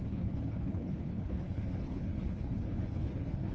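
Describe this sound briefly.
Car engine and road noise heard from inside the cabin while driving, a steady low hum.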